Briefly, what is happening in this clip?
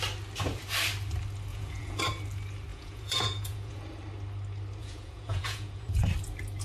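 Kitchen sounds of cooking pasta: water dripping in a stainless steel sink as pasta drains in a metal colander, and a series of sharp clinks and knocks of utensils against metal pots and pans, over a steady low hum.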